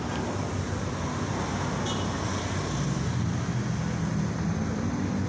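Street traffic noise with a motor vehicle engine running, its low hum growing louder about halfway through.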